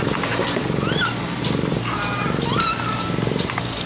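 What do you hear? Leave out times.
Mother cat purring steadily and rhythmically while her newborn kittens nurse against her, with brief high squeaks and a few small clicks scattered over it.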